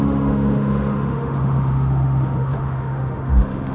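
A boat motor running steadily: a low hum made of a few held tones that shift slightly partway through. A single low thump near the end.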